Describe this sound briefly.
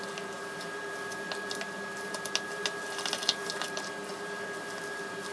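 Wooden spoon working mashed potato and a bacon, corn and onion mixture together in a bowl: soft squishing with scattered light clicks of the spoon, over a steady background hum.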